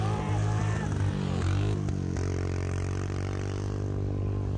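Motorcycle engine running loudly and steadily, its pitch dipping and recovering briefly about two seconds in, with a voice heard briefly in the first second.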